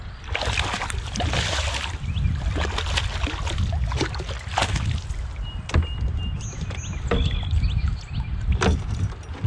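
A hooked smallmouth bass splashing at the surface beside a kayak and being scooped into a landing net, with water streaming off the net. There is a burst of splashing a second or two in, short splashes and knocks after it, and a steady low rumble underneath.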